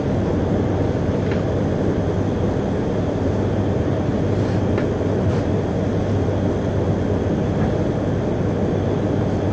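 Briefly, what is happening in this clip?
Steady running noise inside a carriage of an E3-series Akita Shinkansen "Komachi" train travelling at speed: an even low rumble with a steady hum and a few faint clicks.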